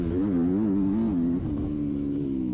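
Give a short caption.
Yamaha 250 dirt bike engine, heard close from the handlebars, revving up and dropping back over and over as the throttle is opened and closed around a motocross track.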